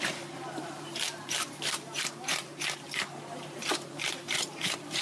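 Hand fish scaler scraping the large scales off a parrotfish in quick strokes, about three a second, the scales rasping and flicking off. The strokes pause for about a second near the start.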